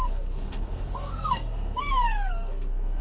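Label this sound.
animal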